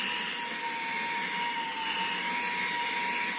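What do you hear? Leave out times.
Saker 3-in-1 cordless mini handheld vacuum with a brushless motor, running with a steady high whine and a rush of air as it sucks debris from the seat crevices of an upholstered recliner. The whine dips in pitch briefly a few times and comes back up.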